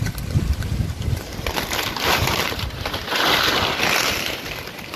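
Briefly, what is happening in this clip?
Wind gusting on the microphone and rustling dry leaves. It comes in surges.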